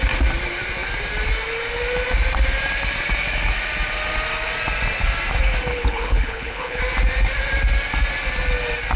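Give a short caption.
Go-kart motor heard onboard, its pitch rising as the kart accelerates along the straights and dropping at each corner, several times over, with wind buffeting the microphone.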